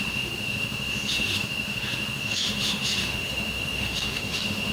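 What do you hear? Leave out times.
Kitchen knife scraping the scales off a small snakehead fish on a wooden chopping board, in short irregular strokes. A steady high-pitched insect trill runs behind it.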